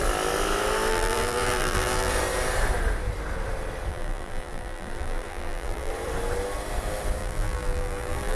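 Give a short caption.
Peugeot Jetforce C-Tech scooter's two-stroke engine pulling away from a stop.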